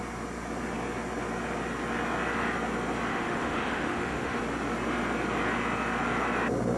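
A steady, hissing machine noise from a computer-controlled high-speed circular saw cutting marble under a cooling water spray. The higher part of the noise cuts off suddenly about a second before the end.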